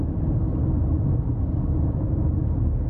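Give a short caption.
Road noise inside a moving car: a steady low rumble of engine and tyres.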